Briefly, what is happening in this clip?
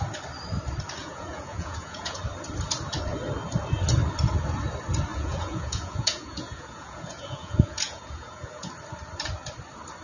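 Steel hand tools clicking and clinking on a Honda Dio scooter's cylinder head as the head nuts are worked with a spanner: scattered short metallic taps.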